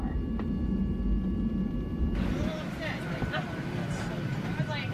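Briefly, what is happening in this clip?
Cabin noise of a Boeing 737-800 taxiing on its CFM56 engines at idle, heard from a seat behind the wing.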